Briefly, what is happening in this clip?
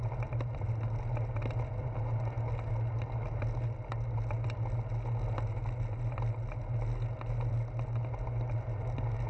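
Bicycle rolling over damp asphalt and brick-paved street, heard through a handlebar-mounted camera: a steady low rumble of tyre and road vibration with many small rattling knocks as the bars shake over the bumps.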